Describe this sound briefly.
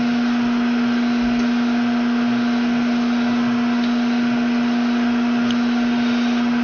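Epson F2100 direct-to-garment printer running while it prints a shirt: a steady machine hum with one strong low tone.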